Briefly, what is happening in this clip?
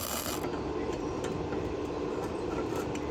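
MIG welding arc striking a tack weld on steel plate.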